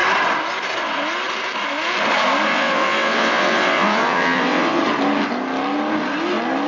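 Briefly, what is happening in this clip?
Drift car engines revving hard.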